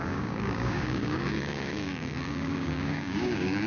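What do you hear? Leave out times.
Motocross dirt bike engines revving hard and falling off over and over as riders ride and jump a dirt track, the engine pitch rising and dropping through gear changes and jumps. Several bikes are heard in turn.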